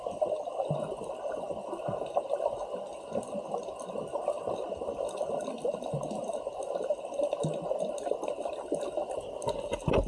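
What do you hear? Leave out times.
Sea water sloshing and bubbling around a submerged camera: a steady muffled wash with scattered small crackles.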